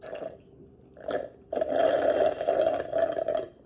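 Slurping through a plastic straw at the bottom of a nearly empty cup, air and the last of the drink gurgling up the straw. There are two short sucks, then one long, loud slurp of about two seconds.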